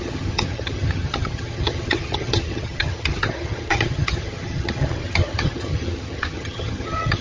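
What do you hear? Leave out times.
A metal spoon mashing soft cooked squash and rice in a bowl, with irregular light clicks as it knocks and scrapes against the bowl.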